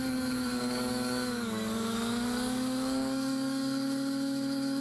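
TBS Discovery quadcopter's brushless motors and propellers whining steadily, close to the onboard camera. About one and a half seconds in, the pitch dips and then glides back up as the motor speed drops and recovers.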